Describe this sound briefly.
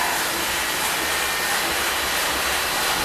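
Steady, even hiss of escaping steam on the Gimson compound beam pumping engine as it is readied to start.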